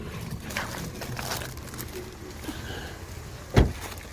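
Paper documents rustling and crinkling as they are handled and leafed through, with one dull thump about four seconds in.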